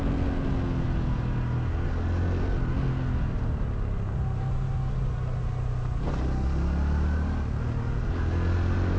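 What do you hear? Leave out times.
Honda CT125 Hunter Cub's air-cooled single-cylinder four-stroke engine running on the move, its pitch rising and falling several times as the bike speeds up and slows, over a steady rush of wind and road noise.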